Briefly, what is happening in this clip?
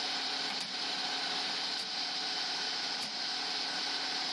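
Steady drone of a running engine at a fire scene, even and unchanging.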